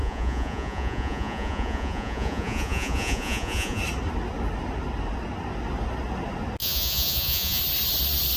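Outdoor background noise: a steady low rumble, with a short run of pulsing chirps about two to four seconds in. About six seconds in, the sound changes abruptly and a loud steady high hiss comes in.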